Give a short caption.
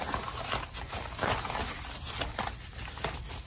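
Fabric rustling as hands fold and open a bag's fabric pocket panel.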